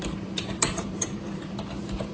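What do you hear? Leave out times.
Computer keyboard being typed on in irregular bursts of light clicks, over a low steady hum.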